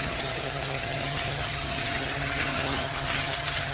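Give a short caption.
HO scale model train rolling along the track, heard from a camera riding on it: a steady, slightly wavering motor whine over a rattle of wheels on rails, with many small clicks.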